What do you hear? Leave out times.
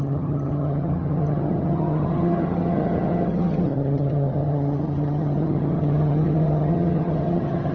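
Ford Fiesta ST Mk7's turbocharged 1.6-litre four-cylinder engine, resonator deleted, heard from inside the cabin under hard acceleration.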